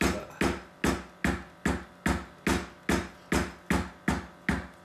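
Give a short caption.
Poly maul striking the top of a metal leather-stamping tool, stamping a pattern into a leather sheath.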